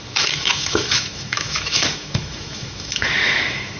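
Tarot cards being drawn from the deck, flipped and laid down on a wooden table: a few light taps and flicks, with a soft sliding rustle near the end.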